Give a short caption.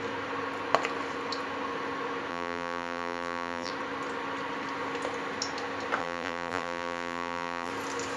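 Butter melting and lightly sizzling in hot oil in a nonstick pan, over a steady electric hum.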